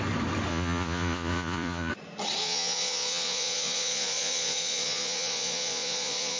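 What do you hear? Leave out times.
Water poured into a glass blender jar over soaked guajillo chiles.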